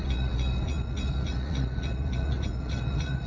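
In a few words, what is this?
diesel locomotive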